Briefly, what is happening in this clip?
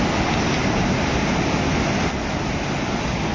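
The Alaknanda river in spate, its fast, muddy floodwater rushing with a loud, steady noise. The river is swollen by heavy rain in the mountains and running near its danger mark.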